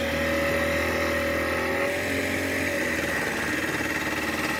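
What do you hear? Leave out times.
Speedboat engine running slowly.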